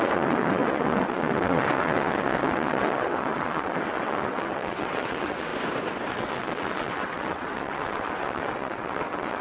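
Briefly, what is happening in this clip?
Wind rushing and buffeting on the microphone of a camera on a moving motor scooter.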